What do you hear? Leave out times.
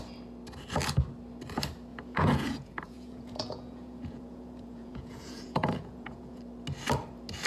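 Knife chopping vegetables on a cutting board.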